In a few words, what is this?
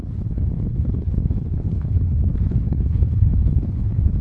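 wind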